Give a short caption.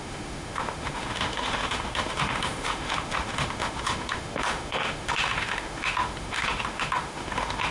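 Light, quick, irregular clicks and taps of hands handling the plastic chassis, motor and wiring of an RC car during assembly.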